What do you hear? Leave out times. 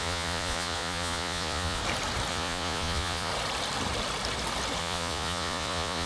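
Steady rush of flowing water from a mountain stream, even and unbroken.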